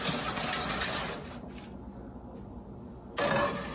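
A spatula scraping the cheesy shrimp mixture out of a skillet, then a few sharp metal clanks near the end as the skillet is set down on the stovetop.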